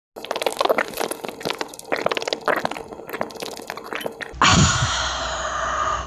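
A thin plastic water bottle crackling and crunching as it is gripped and handled, a quick run of small clicks. About four seconds in, a loud shout lasting over a second cuts across it.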